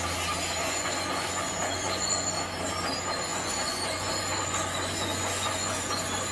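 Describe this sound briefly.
Crawler bulldozer's diesel engine running steadily under load, with a high metallic squeal from its steel tracks as it moves.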